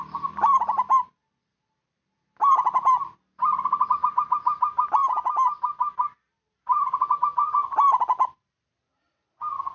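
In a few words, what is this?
dove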